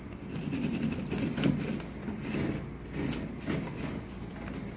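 Hand jab saw cutting a circular hole in a ceiling tile: short, uneven rasping strokes, roughly one or two a second.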